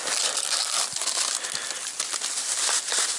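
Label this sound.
plastic bag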